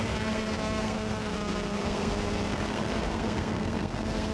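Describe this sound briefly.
Small quadcopter drone's motors and propellers giving a steady buzzing whine, its pitch wavering up and down as the drone manoeuvres.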